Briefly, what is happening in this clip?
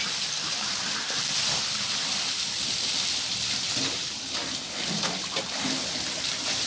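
Water jetting from a hose onto the bed of a farm trailer: a steady splashing hiss that swells and eases as the spray moves about.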